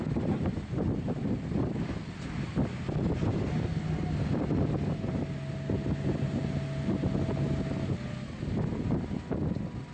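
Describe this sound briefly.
Deutz-Fahr tractor engines running under load while pulling and running a Dewulf trailed harvester, its webs and elevator chains rattling steadily.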